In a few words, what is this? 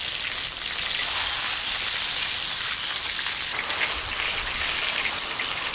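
frying oil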